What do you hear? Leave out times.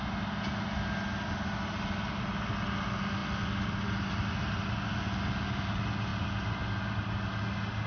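International Harvester tractor's diesel engine running steadily as it pulls a working Vermeer round baler through windrowed hay, growing louder as it comes closer.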